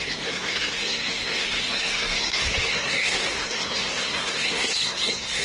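Running water trickling steadily, with a couple of short high chirps about three and five seconds in.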